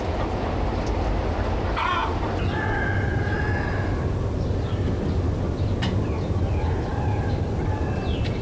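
Chickens calling, with a rooster's held crow about two and a half seconds in, over a steady background hiss. A short loud burst of noise comes just before the crow.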